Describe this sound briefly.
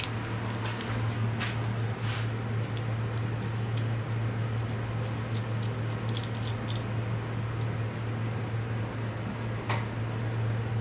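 Screwdriver and small metal parts clicking and tapping as a KTM SX 85 carburetor is taken apart.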